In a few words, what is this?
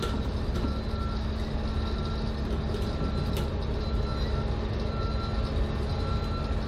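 vehicle warning beeper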